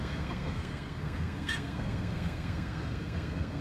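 BNSF double-stack intermodal freight train rolling past, a steady low rumble of wheels on rail, with a short sharp click about one and a half seconds in.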